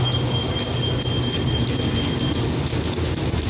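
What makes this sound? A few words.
passenger train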